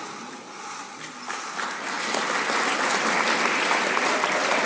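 Audience applauding, starting at the close of an orchestral piece and building over the first two seconds into steady, full clapping.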